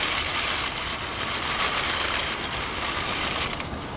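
Dry mini farfalle pasta pouring from a cardboard box into a pot of boiling water, a steady rattling hiss that begins at once and stops shortly before the end, over a low steady rumble.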